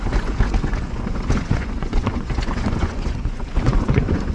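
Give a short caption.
Norco Sight mountain bike riding fast down a dirt and rocky singletrack: tyres crunching over gravel and roots, with a steady rattle of small knocks from the bike.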